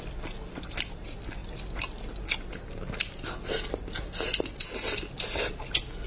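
Close-miked biting and chewing of spicy braised pork elbow skin and meat, with frequent sharp wet clicks that crowd together about three and a half to five and a half seconds in.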